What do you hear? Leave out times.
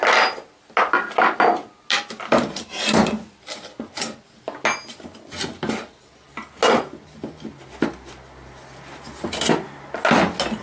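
Scattered clanks and knocks of a spanner and metal arm pieces being handled on a wooden workbench.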